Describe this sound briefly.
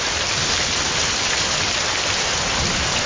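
Steady rain falling, an even hiss with scattered drop ticks.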